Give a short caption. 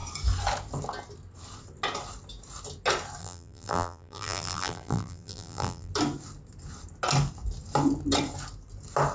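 A metal spoon stirring diced raw mango in a stainless steel bowl, with irregular clinks and scrapes of the spoon against the bowl's side.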